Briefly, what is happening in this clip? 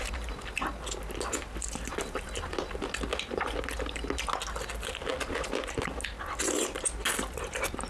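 Close-miked mukbang eating sounds sped up to double speed: rapid chewing, lip smacking and crunching as rice, curry and fried meat are eaten by hand, heard as a dense, quick run of wet clicks and crackles.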